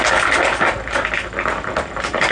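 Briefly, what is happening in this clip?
Plastic toy packaging being handled: crackling and irregular clicks as a small plastic figure is worked free of its plastic ties and packing.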